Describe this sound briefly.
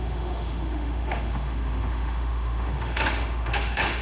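Doosan hydraulic excavator's diesel engine running steadily under load while it digs, with scattered sharp knocks and clanks from the working machine.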